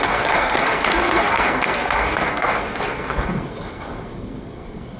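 Audience applauding, the clapping fading out about three seconds in and leaving quiet hall tone.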